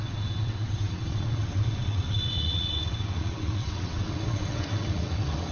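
Rotary pen tattoo machine running with a steady low hum as its cartridge needle works into the skin.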